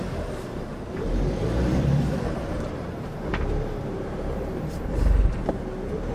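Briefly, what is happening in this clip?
Bürstner Campeo 4x4 camper van (Citroën base) pulling away across wet grass on front-wheel drive, its engine note rising and falling with the revs over a steady low rumble.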